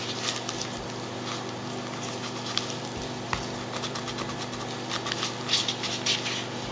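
Plastic-gloved hand setting oiled portions of noodle dough into a glass bowl, making soft, scattered squishes, dabs and glove rustles with a few light clicks.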